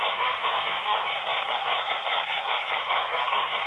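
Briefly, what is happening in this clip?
HO-scale model train running on the layout track.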